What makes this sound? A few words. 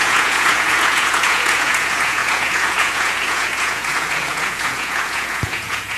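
applause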